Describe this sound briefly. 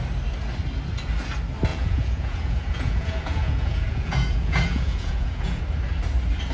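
Freight train boxcars rolling past: a steady low rumble with irregular clicks and clanks from the wheels on the rails.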